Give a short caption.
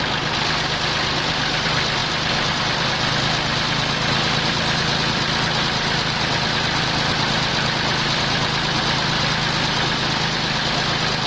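Tractor diesel engine, running on an 80% jatropha biodiesel and 20% fossil diesel blend, running steadily with no change in speed.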